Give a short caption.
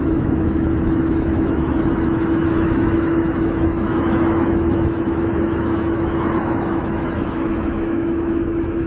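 Road traffic passing close by.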